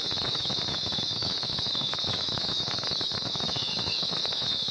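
Professional display fireworks fired in two columns: a continuous piercing whistle that keeps sliding down in pitch, one fall after another, over a dense patter of crackles and small pops.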